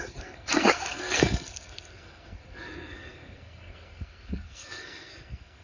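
A released bass splashing into the pond: two short water splashes a little under a second and about one and a half seconds in.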